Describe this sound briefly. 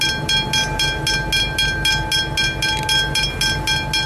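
Westinghouse hybrid level-crossing bell ringing in rapid, even strokes while the crossing is active.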